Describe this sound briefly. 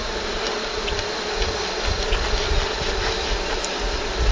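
Honey bees buzzing steadily around an open hive, a constant droning hum.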